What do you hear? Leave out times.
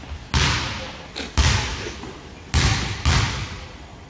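Basketball bouncing on a hardwood gym floor.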